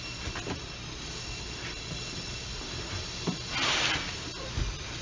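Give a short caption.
Packaging being handled and pulled off a boxed electric breaker hammer.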